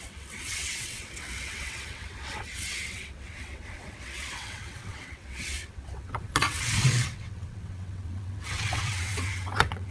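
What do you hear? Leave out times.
Rustling and rubbing of a sixth-scale Batman figure's textured fabric cape as hands smooth and arrange it, in several short stretches.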